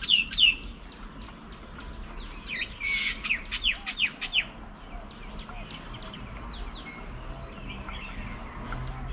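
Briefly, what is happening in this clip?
Wild birds chirping.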